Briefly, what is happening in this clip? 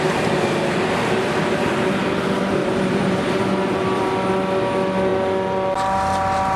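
John Deere 7350 self-propelled forage harvester running under load as it chops standing corn for silage, a steady mechanical drone with a constant hum.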